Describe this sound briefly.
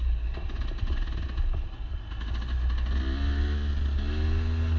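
Dirt bike engine running hard along a rough trail, its pitch rising and falling again and again as the rider works the throttle and gears, under a steady low rumble. A few sharp knocks and clatter come through as the bike hits bumps.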